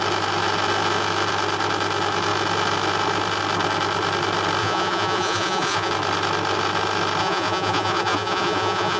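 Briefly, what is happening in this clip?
Metal lathe running with a carbide tool taking a cleanup cut along a hot-rolled mild steel bar to remove the mill scale: a steady mechanical running noise with a constant hum.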